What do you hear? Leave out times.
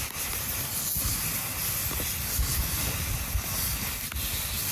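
Burgers sizzling in a frying pan over a wood fire: a steady high hiss, with a few sharp ticks and a low rumble underneath.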